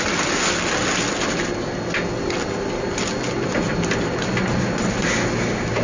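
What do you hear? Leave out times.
Hands pressing and packing damp tofu pulp down into a plastic-lined bucket, the plastic sheet rustling and crinkling with scattered soft clicks.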